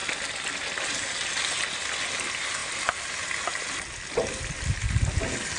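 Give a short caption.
Diced bacon sizzling in hot oil in a pan. The sizzle swells as the bacon goes in, with a few light knocks and scrapes of the wooden spatula and bowl against the pan.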